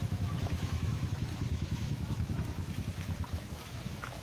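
Wind rumbling on the microphone over the noise of heavy rain and floodwater running through the street.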